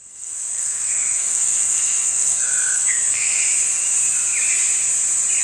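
Steady high-pitched insect chorus fading in over the first second, with a few short bird calls over it.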